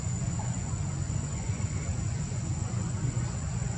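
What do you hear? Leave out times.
Steady outdoor ambience: a continuous low rumble with an unbroken high-pitched insect drone over it.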